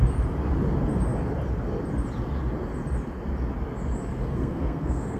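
Outdoor ambience: a fluctuating low rumble of wind and distant background noise, with faint, high, short chirps about once a second. No train is passing.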